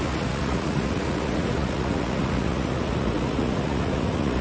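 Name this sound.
ocean waves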